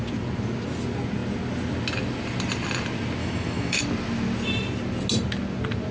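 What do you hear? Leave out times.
Small metal parts and tools being handled and set down on a workbench.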